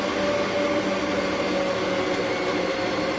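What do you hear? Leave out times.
Stand mixer's motor running at high speed.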